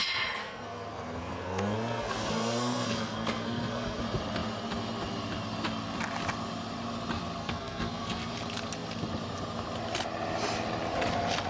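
A motor or engine rises in pitch about one and a half seconds in and then runs steadily, under scattered short knocks and taps.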